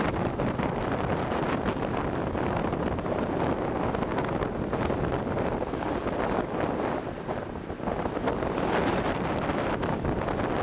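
Wind buffeting the microphone of a camera riding on a moving electric scooter: a steady, loud rushing.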